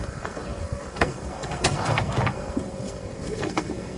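A large wooden shelf cabinet being tilted and shifted by hand, with several sharp knocks of wood at intervals of about half a second to a second between one and two and a half seconds in.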